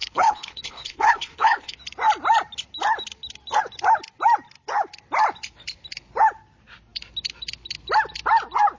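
Small fluffy white dog yapping at a larger dog: a string of short, high-pitched barks, singly and in quick runs of two or three, with a pause of a couple of seconds past the middle.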